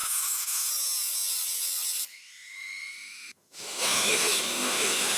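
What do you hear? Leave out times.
Handheld rotary tool spinning a polishing wheel against a metal pump casting: a high, wavering whine that shifts in pitch as the wheel bears on the metal.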